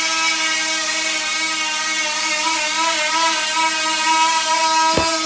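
A small electric motor whirring at a steady pitch, wavering slightly, with one sharp knock about four and a half seconds in.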